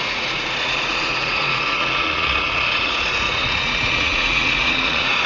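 Bauer dual-action polisher running steadily with a constant motor whine as it buffs wax on an RV's body panel.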